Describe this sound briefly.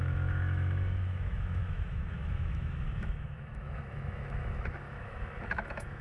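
Bajaj motorcycle engine running while riding, heard from a handlebar-mounted camera.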